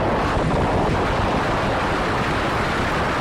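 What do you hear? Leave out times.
Engine and rushing wind in the open seat of an ultralight aircraft in flight: a loud, steady roar, with the wind buffeting the microphone.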